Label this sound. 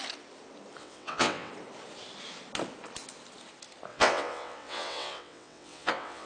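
electric drill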